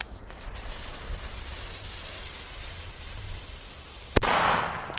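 A steady hiss, then about four seconds in a single sharp bang from a DumBum Black Edition firecracker (an F2 C-Böller), bright in sound.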